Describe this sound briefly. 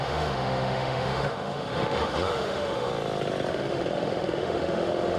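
1973 Homelite Super XL Auto two-stroke chainsaw cutting through a large log, its engine pitch sagging under load and recovering.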